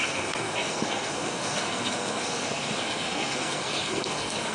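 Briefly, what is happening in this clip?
Birds chirping and singing in the background.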